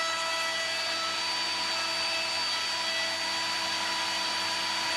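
Table-mounted router running at full speed with a steady whine of several fixed tones as a board is pushed past its cove bit.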